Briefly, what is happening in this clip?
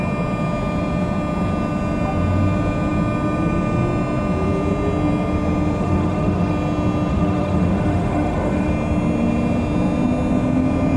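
JR West 201 series armature-chopper electric train running, heard on board. Steady high whines sit over a low running rumble.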